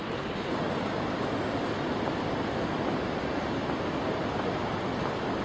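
Steady rushing noise of city street traffic, even throughout with no single event standing out.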